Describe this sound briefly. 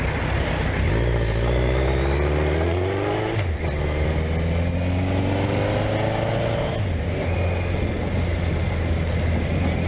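Suzuki GSX1400's inline-four engine running under way, heard from on the bike with wind and road noise.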